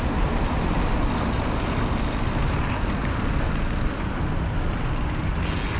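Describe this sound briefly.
Ride noise while cycling on a rainy road: wind rumbling on the microphone along with passing road traffic.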